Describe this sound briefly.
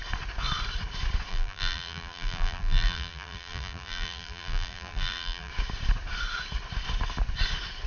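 Mountain bike ridden over a bumpy grass and dirt track: a continuous rattle of the bike over rough ground with many sharp knocks, over a low rumble.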